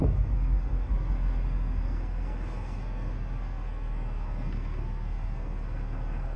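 Steady low engine and road rumble of a Nissan car, heard from inside the cabin while it is driven, with a few light clicks, one just after the start and two near the end.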